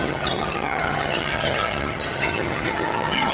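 A basketball being dribbled on a hardwood court, with repeated light bounces and a few short sneaker squeaks, over faint arena voices.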